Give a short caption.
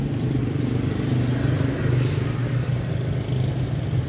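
A vehicle engine running with a steady low drone that holds one pitch.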